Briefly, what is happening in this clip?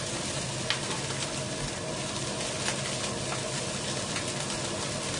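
Whole mackerel sizzling steadily on a hot stainless steel griddle pan.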